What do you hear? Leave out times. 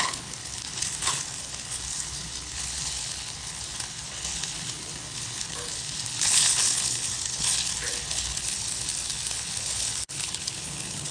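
Eggplant slices frying in a cast-iron skillet.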